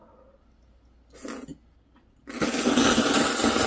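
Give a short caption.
A person slurping ramyeon noodles.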